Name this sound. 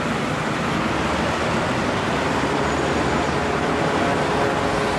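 traffic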